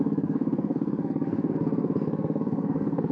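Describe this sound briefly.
Honda CB400SS single-cylinder four-stroke engine idling steadily, an even run of pulses with no revving.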